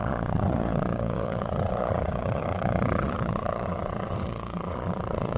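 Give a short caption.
Two Aerocopter AK1-3 two-seat piston helicopters in flight: the steady hum of their piston engines and the chop of their rotors.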